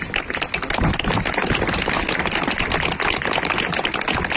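Crowd applauding: dense, rapid clapping that starts just after the beginning and thins out near the end.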